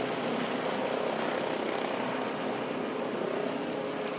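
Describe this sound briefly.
Airbus H145 D3 helicopter with a five-blade main rotor, its rotor and turbine noise a dense rush over a steady hum.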